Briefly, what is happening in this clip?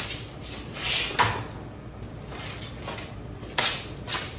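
Scattered clinks and knocks of glass and ceramic containers being picked up and set down on a granite countertop and wooden tray.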